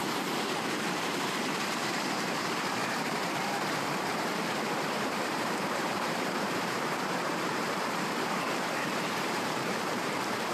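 Shallow stream rushing over rocks, a steady even rush of water.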